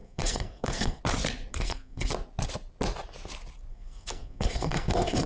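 Tarot cards being shuffled by hand: a run of soft, irregular card clicks and slaps, with a brief pause a little past the middle, ending as a card is drawn and laid on the cloth.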